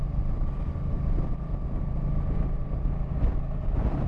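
Suzuki Boulevard M50 motorcycle's V-twin engine running steadily while riding.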